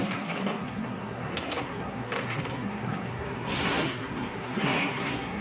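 Water poured from a small plastic pitcher over ice in a plastic cup about three and a half seconds in, with a few sharp clicks of ice. Under it runs a steady machine hum of several fixed tones.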